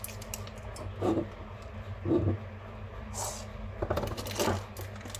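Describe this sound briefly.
Rustling and crinkling of Lemona vitamin C powder sachet wrappers being handled, with a wrapper torn open and irregular small clicks and taps, over a steady low hum.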